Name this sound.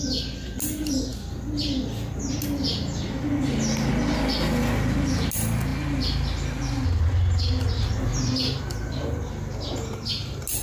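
scissors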